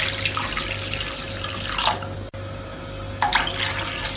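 Water being poured from a vessel into a steel kadai of cooked-down tomato paste: a faint, steady splashing pour, broken briefly about halfway.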